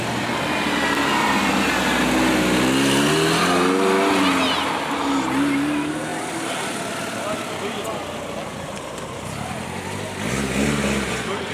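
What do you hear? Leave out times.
Sports car engines pulling away one after another, revving hard with the pitch climbing through repeated rising sweeps.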